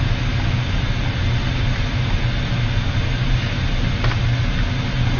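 Steady low hum under an even hiss, with one faint tick about four seconds in.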